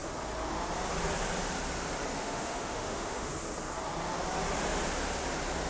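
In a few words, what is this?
rowing machine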